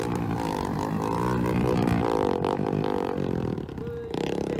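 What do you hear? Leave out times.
Motorcycle engines revving, their pitch rising and falling over and over.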